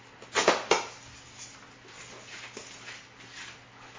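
Two sharp snaps about a third of a second apart as foam packing is pulled loose from the box, followed by faint rustling of the plastic wrapping.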